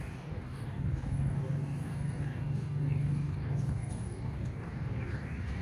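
Road traffic: a steady low engine hum that swells for a few seconds, about a second in, as a vehicle goes by.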